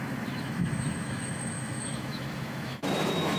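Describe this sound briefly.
Outdoor riverside ambience: a steady low rumble and hiss with faint, short bird chirps.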